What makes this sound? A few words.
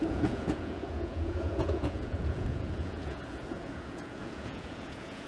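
streetcar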